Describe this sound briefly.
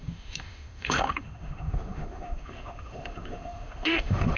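Water heard from an underwater camera in a pond: muffled sloshing and gurgling as a swimmer moves.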